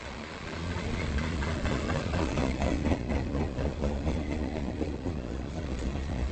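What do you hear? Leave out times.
Freight train cars rolling past, steel wheels rumbling on the rails with a rapid clickety-clack.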